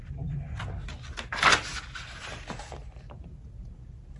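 Paper pages of a Louis Vuitton notebook being handled and turned: faint soft clicks and rustles, with one louder brief rustle about one and a half seconds in.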